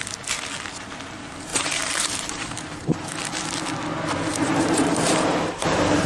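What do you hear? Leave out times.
Kitchen knife scraping and chopping at the charred husk of a roasted coconut: dry, crackly scraping broken by sharp knocks of the blade.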